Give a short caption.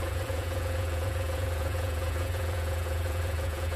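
Honda NS250F two-stroke V-twin running on its stand.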